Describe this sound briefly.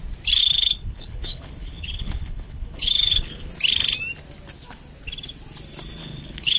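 Canaries calling.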